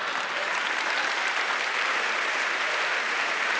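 Studio audience applauding, a steady, even clapping.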